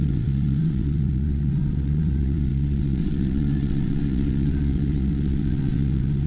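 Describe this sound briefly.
Speedboat engines running at speed, a loud steady low drone, with the rush of water and spray along the hull.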